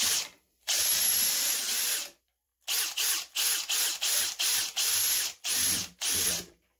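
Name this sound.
drill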